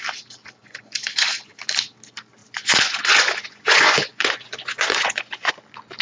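Foil wrapper of a hockey trading-card pack crinkling and crunching as it is torn open and handled by hand, in irregular bursts that are loudest about three and four seconds in.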